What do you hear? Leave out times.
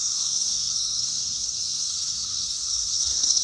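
Chorus of 17-year periodical cicadas, a dense, steady, high-pitched hiss from many singing insects.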